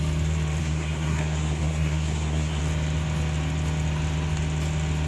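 Vehicle engine running steadily while driving, heard inside the cabin as a constant low drone.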